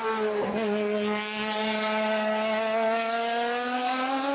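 Osella PS20 sports prototype's engine at high revs under full throttle on a hillclimb. There is a quick gearshift just under a second in, then the revs climb steadily through the next gear.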